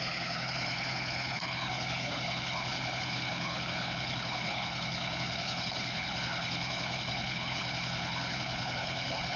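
Chevrolet pickup truck's engine idling steadily after a burnout, with people talking in the background. A single sharp click sounds a little under one and a half seconds in.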